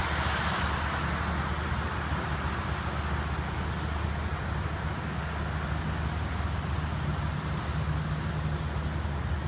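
Steady low rumble of idling engines in stopped road traffic, a continuous hum with an even hiss of traffic noise over it.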